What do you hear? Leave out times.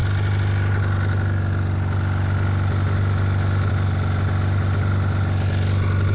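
2004 Polaris RMK 800 snowmobile's two-stroke twin engine idling steadily while the sled stands still.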